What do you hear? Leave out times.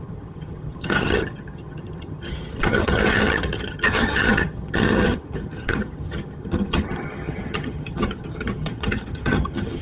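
Thin laser-cut wooden model-kit parts being handled and pressed into their slots: scattered sharp clicks and light taps, with a few short stretches of rubbing and scraping of wood on wood.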